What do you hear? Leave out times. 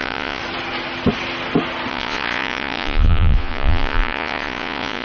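Pause in a talk over a handheld microphone.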